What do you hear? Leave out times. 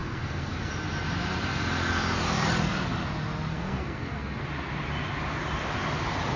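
City road traffic.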